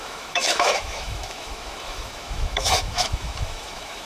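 Shrimp and shredded green vegetables being tossed and stirred in a stone bowl: a utensil clicks and scrapes against the bowl in two short clusters, about half a second in and again near three seconds in.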